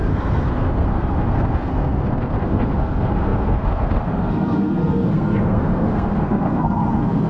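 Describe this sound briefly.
Suspended roller coaster train running through its turns, heard from the rider's seat: wind rushing over the microphone and a steady low running hum from the train, with riders' shouts and squeals rising and falling throughout.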